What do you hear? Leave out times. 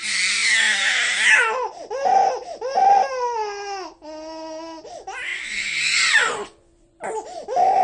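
An infant crying hard: long, loud wails alternate with short, choppy sobs, each stretch broken by a brief gasp for breath.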